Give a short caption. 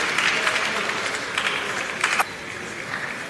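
Arena audience applauding after a table tennis point.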